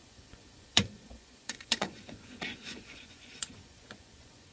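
Metal clicks and knocks from a dial indicator being set up and brought against a lathe's tool post: one sharp knock about a second in, then several lighter ticks and taps.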